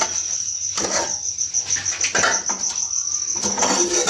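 A cricket chirping steadily in a high, evenly pulsing trill. A few short clatters of a metal pan and its lid come over it, the loudest about two and a half seconds in.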